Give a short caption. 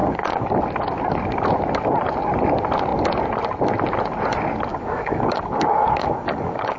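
Hurried footsteps on a dirt path with gear jostling, picked up by an action camera worn on the body: a dense run of irregular knocks and rustles.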